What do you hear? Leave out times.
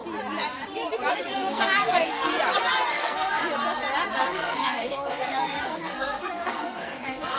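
Several people talking at once: overlapping conversational chatter of a gathered crowd, no single voice standing out.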